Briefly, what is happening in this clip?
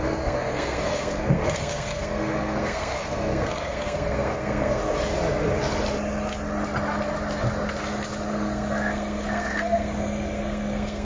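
Ponsse Ergo forestry harvester running with a steady engine drone, a higher whine coming and going as the crane works, and a few sharp cracks.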